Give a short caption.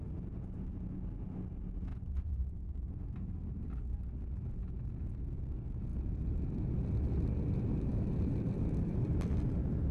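Airbus A321 landing, heard from inside the cabin: a low rumble with a few sharp knocks as the wheels meet the runway.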